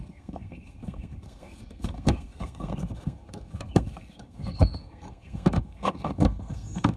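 Two steel screwdrivers clicking and scraping against each other and against a plastic push-pin retainer clip as they pry it up: a run of irregular clicks and knocks, with a short high squeak about four and a half seconds in.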